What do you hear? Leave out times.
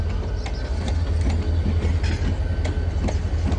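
Two EMD SD35 diesel locomotives, each with a turbocharged 16-cylinder two-stroke engine, running light past at close range.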